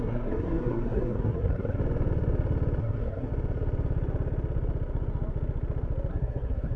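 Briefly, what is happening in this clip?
Motorcycle engine running at low road speed.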